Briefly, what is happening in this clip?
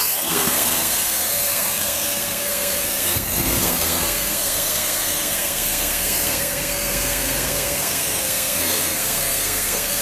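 Pressure-washer jet spraying water at close range onto a car's bumper, wheel arch and side sill: a loud, steady hiss of water that shifts as the jet moves over the panels, with a steady hum underneath.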